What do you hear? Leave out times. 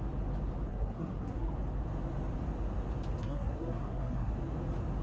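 Steady in-flight cabin noise of an Airbus A321LR: a constant rush of engine and airflow, heaviest at the low end, with a few faint ticks from the cabin.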